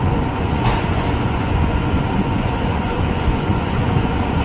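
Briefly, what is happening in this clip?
Steady low rumbling background noise with a faint hum.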